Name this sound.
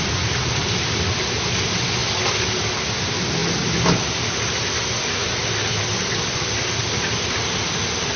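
thunder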